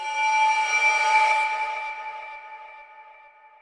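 A sampled eerie atmosphere pad from the Mirage 'Paranormal' preset, layering bowed textures with noise. One note comes in at once as several steady high tones with a hiss above them. The hiss dies away after about two seconds, and the tones fade out by near the end.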